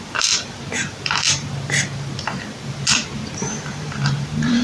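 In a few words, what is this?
lock pins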